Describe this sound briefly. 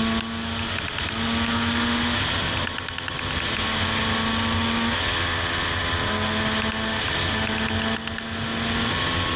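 Honda CR250 single-cylinder two-stroke motocross engine running under way on the road, its revs climbing and dropping back again and again.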